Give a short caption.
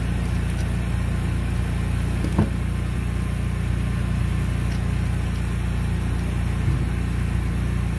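A gasoline pressure washer's engine running steadily at a constant speed, with a few faint knocks.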